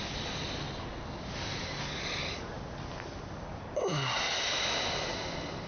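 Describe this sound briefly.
A person breathing: two soft breaths.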